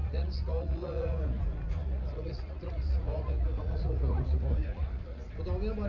Oslo, Radhusbrygge, Fanfare
Norway, Oslo, port, fanfare, binaural
4 June 2011, 12:42